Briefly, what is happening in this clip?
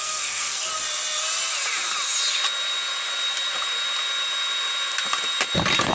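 Table saw running steadily, with a sheet of birch plywood being slid and knocked on its table.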